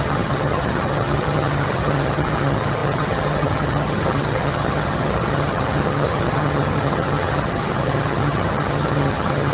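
Steady, even rushing hiss with a few faint steady tones, unchanging throughout: the background noise of an air-traffic-control radio recording in a gap between transmissions.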